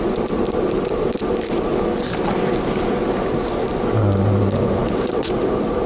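A small cardboard product box handled and turned over in the hands: scattered light scrapes, rubs and taps of fingers on the cardboard, with a sharper tap about five and a half seconds in.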